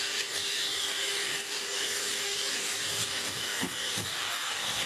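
Vacuum cleaner running with steady suction through its hose nozzle held at a mouth, a rushing whine, with a few dull knocks in the second half.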